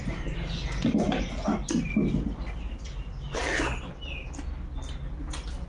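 Close-up eating sounds of a person eating rice and fish by hand: chewing and wet mouth sounds, with a few louder thuds between a half and two and a half seconds in, short clicks, and a burst of sound about three and a half seconds in as a handful goes into the mouth, over a low steady hum.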